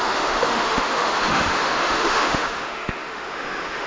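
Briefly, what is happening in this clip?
Steady rush of a shallow, rocky river's rapids and riffles.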